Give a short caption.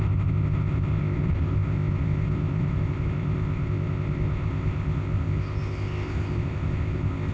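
Steady low roar of Boeing 747-400 cabin noise from a window seat over the wing, with engine and airflow noise during the descent with flaps partly extended.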